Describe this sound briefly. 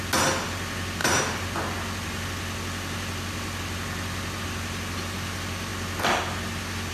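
Sledgehammer blows working the Kubota KX71-3 mini excavator's rubber track over the front idler wheel during track installation: five sharp strikes in quick, even succession, some with a short metallic ring.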